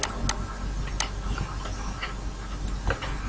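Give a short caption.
Stylus on a pen tablet while letters are handwritten: a few irregular light clicks and faint scratching, over a low steady hum.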